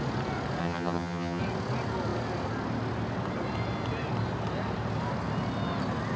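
Steady rushing background noise with faint, indistinct voices underneath.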